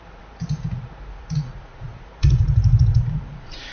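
Keys pressed on a computer keyboard: a few single clicks, then a quicker, louder run of keystrokes about two and a half seconds in.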